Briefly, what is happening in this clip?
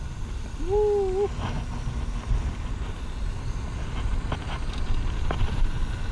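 Wind buffeting the microphone over the low rumble of a mountain bike rolling along a paved path, with scattered small clicks and rattles from the bike.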